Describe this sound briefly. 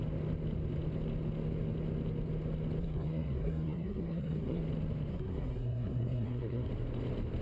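2000 Honda Civic Si's 1.6-litre VTEC four-cylinder engine heard from inside the cabin while driving, a steady engine drone over road and tyre rumble.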